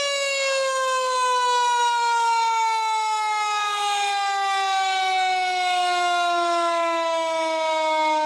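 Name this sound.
siren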